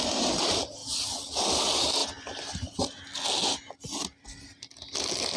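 Cardboard box flaps and plastic fish-shipping bags rustling and crinkling as they are handled, in about four bursts with a few sharp clicks between them.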